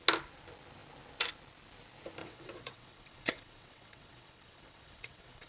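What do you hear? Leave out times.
Small hand tools and model parts clicking and tapping against each other and the cutting mat as they are handled.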